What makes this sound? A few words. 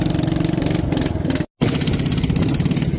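boat engine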